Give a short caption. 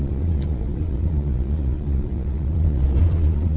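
Steady low rumble of a vehicle driving on a snow-packed road, heard from inside the cab: engine and road noise, with a few faint clicks.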